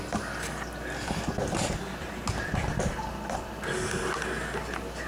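Irregular sharp clicks and light knocks, about eight of them, the loudest about one and a half seconds in, over a low steady hum.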